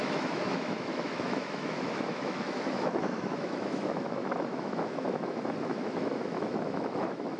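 Montreal Metro rubber-tyred train running at speed, heard from inside the cab: a loud, steady rolling rumble and hiss. The hiss thins a little about two and a half seconds in, as the train comes out of the tunnel into the station.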